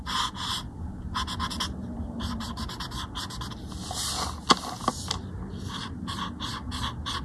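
Short, quick strokes of a pointed tool rubbing on a paper tile, several a second, as graphite shading is worked. A sharp click about four and a half seconds in.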